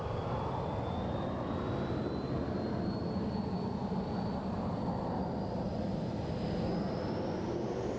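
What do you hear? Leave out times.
Boeing 737-800's CFM56 jet engines spooling up to takeoff thrust.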